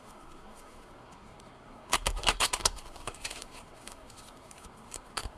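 A deck of cards being shuffled by hand: a quick run of crisp card slaps and riffles about two seconds in, then scattered softer flicks of cards.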